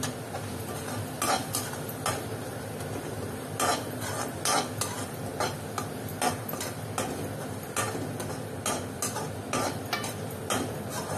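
A steel spoon stirring and scraping soft, cooked-down tomatoes in a stainless steel kadhai. Irregular sharp clinks of metal on metal come about one or two a second.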